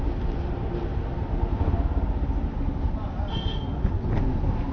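Street traffic with a motor vehicle engine running close by. A short high beep sounds about three and a half seconds in.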